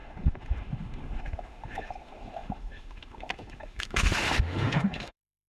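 Pool water sloshing and splashing around a GoPro at the surface, with low thumps and a loud rush of splashing about four seconds in. The sound cuts off abruptly about a second before the end.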